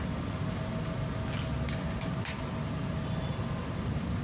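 Steady low background hum, with a few sharp clicks near the middle, the loudest about halfway through.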